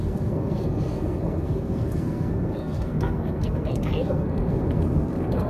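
Steady low road and engine rumble heard inside the cabin of a moving car at highway speed.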